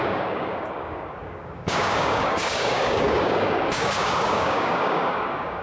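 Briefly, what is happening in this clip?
H&R .22 LR handgun fired again and again at an uneven pace, well over a dozen shots, each crack trailing a long echo in an indoor shooting range.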